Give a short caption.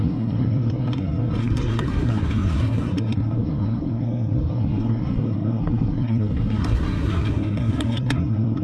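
Low, steady engine drone from a large ship on the river.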